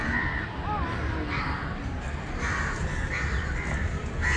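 Crows cawing, about half a dozen harsh calls a second or so apart, over a low steady rumble.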